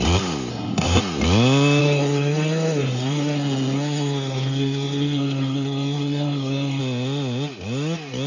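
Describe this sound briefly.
Husqvarna 395XP two-stroke chainsaw switching between full throttle and idle as it cuts wood.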